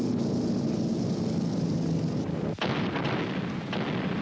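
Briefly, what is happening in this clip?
Propeller-driven bomber's piston engines droning steadily through take-off and climb-out.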